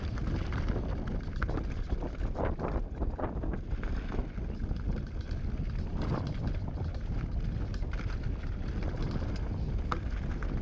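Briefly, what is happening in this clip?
Wind rushing over the camera microphone and mountain-bike tyres rolling fast over dirt and loose gravel on a downhill descent. Scattered clicks and knocks from the bike rattling over rocks and bumps run through it.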